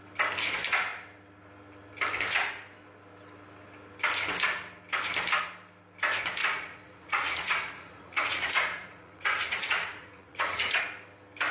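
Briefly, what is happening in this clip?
Brush tufting machine at work.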